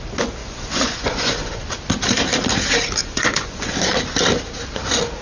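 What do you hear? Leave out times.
Hobby knife scoring a slot in a thin vacuum-formed plastic fairing, with the plastic part being handled.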